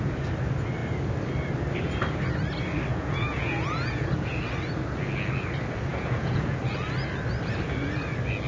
Wind, birds, machine and a metallic ringing in Paljassaare White Tower
This is a stereo setup with UsiPro microphones plus a Geofon attached to a metal nail in a fence. So 3 channels.
Location is called Paljassaare White Tower in google maps.
It is late winter. There is a lot of wind. You can hear the birds that nest in this place and some heavy machinery turning around the soil. I have no idea why they do this. You can also hear a metallic ringing from a loose piece of metal in a nearby powerline post.
Recorded on a MixPre6.
geofon, wind